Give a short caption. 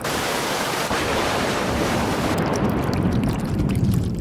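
Stormy weather sound.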